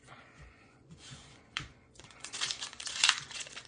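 Foil trading-card booster pack wrapper crinkling as it is handled and torn open. The crinkling starts about halfway in and grows louder, after a quiet stretch with a single short click.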